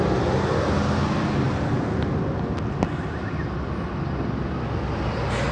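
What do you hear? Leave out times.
Steady low drone of four-engine turboprop military transport planes flying overhead.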